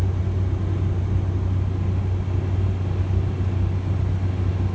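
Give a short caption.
Jet airliner cabin noise during the climb after takeoff: the engines and rushing air make a constant deep drone that holds steady without change.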